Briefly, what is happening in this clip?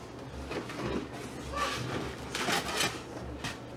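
Cardboard shipping box being handled and unpacked: flaps bent open and the packing inside rustled by hand, in irregular rustles and scrapes with a few sharp knocks.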